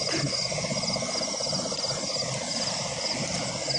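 Night chorus of calling insects and frogs: a continuous fast pulsing trill underneath, with short high chirping trills repeating about every second.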